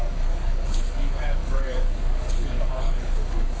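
A steady low rumble under faint chatter from people talking in the background. A man's voice starts up right at the end.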